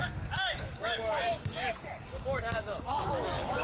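Players' voices calling out in short shouts on an outdoor soccer pitch, with two sharp thuds of a soccer ball being kicked, one a little before halfway and one about two-thirds of the way in.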